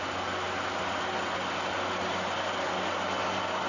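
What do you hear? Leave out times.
Heavy diesel trucks climbing a steep grade, engines working hard under load, the noise building as a truck draws near and passes.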